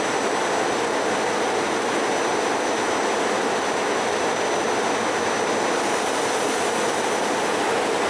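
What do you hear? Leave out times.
SEPTA Silverliner IV electric commuter train standing at the platform, its onboard equipment running with a steady hum and faint high whine.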